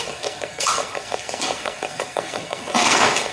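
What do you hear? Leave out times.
A person walking past close by, footsteps shuffling and scuffing on a littered floor with clothing rustling, over a faint hiss.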